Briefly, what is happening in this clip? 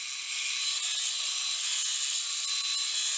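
Hobby bandsaw cutting 12 mm aluminium plate, heard faintly as a steady high hiss with thin whining tones.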